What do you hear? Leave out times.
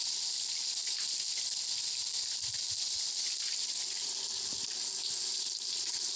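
Car wash water jets spraying in a steady, high hiss.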